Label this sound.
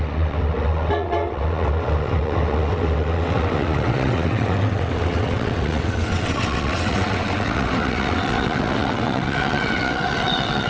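passenger train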